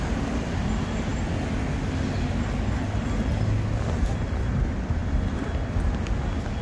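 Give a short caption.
Steady city street traffic noise, with wind buffeting the microphone and a few faint clicks.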